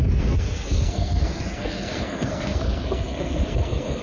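Wind buffeting the microphone: an uneven, gusty low rumble, strongest in the first second and easing off after.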